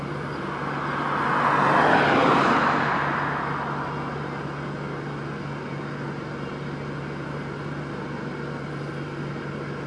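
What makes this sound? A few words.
car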